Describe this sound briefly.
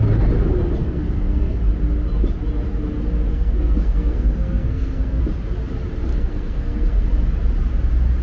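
City street ambience: a steady low rumble of road traffic.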